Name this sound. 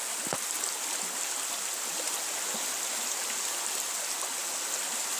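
river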